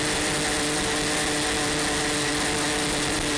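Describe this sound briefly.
A 125cc racing hydroplane's engine running loud at speed, with wind and water rushing past the hull. The engine note sags slightly.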